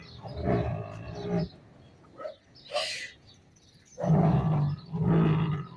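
Cattle lowing: three drawn-out, steady-pitched moos, one early and two in quick succession near the end. A short breathy hiss comes about halfway through.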